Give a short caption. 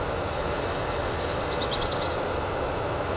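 Electric nail drill whining as its bit grinds gel off fingernails, with scratchy grinding coming and going, over the fan hum of a nail dust collector.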